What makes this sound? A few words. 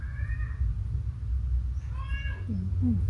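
monkey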